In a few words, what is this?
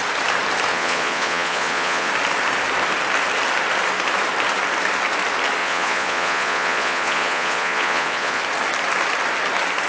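audience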